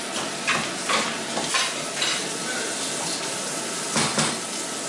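Wooden spatula stirring and scraping a thick white mash in an aluminium saucepan, in irregular strokes about every half second to second, over a steady hiss from the hob.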